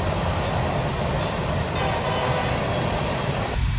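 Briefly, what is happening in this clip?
BNSF diesel freight locomotives passing close by, engines rumbling louder as they come on and the horn sounding several times.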